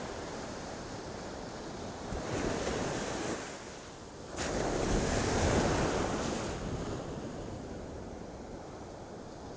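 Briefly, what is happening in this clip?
Ocean surf breaking and washing up the beach, with wind buffeting the microphone.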